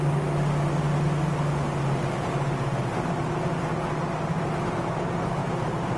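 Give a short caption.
Steady engine and road drone of a car driving through a road tunnel, heard from inside the cabin.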